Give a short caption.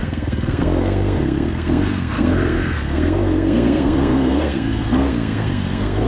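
Off-road racing dirt bike engine revving up and down again and again under hard riding.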